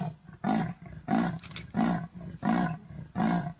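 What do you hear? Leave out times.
A leopard's sawing call.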